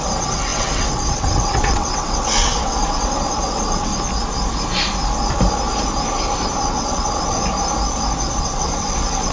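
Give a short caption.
Steady chorus of insects trilling, a continuous high-pitched shimmer with a lower steady hum beneath it, broken by a few faint clicks.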